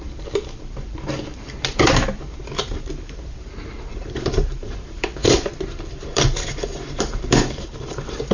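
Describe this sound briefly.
Scissors snipping at a small cardboard toy box, with scattered clicks, taps and crinkles as the box and its clear plastic window are handled and opened. A few sharp clicks stand out.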